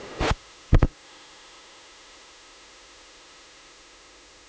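Steady hiss of in-flight cockpit noise. A short rustle about half a second in and a loud sharp double click about a second in.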